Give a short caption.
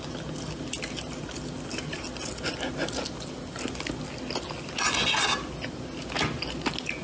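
A metal fork clicking and scraping on a plate, with chewing, over a steady room hum.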